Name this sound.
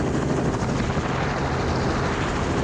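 helicopter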